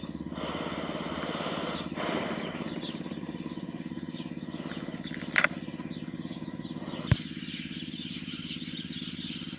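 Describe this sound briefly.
Hands unwrapping and opening a cardboard cigarette pack: the wrapper and pack rustle and crinkle, with a few sharp clicks.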